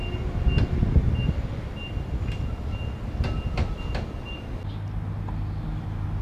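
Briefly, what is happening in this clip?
A low steady rumble like distant traffic, with a short high-pitched beep repeating in quick regular pulses and a few sharp clicks.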